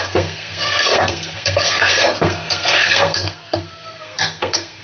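Metal ladle stirring and scraping a thick beetroot and masala mixture against the sides of a pressure cooker, in repeated strokes with a light sizzle. The stirring stops about three and a half seconds in, followed by a few sharp taps of the ladle.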